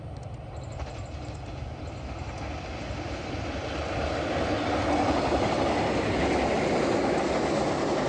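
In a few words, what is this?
train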